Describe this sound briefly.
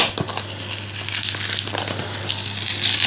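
Clear plastic security sticker being picked and peeled off a cardboard box by fingers: scattered crinkling and tearing.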